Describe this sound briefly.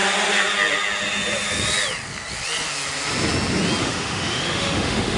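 Home-built tricopter's motors and propellers whining as it takes off and flies.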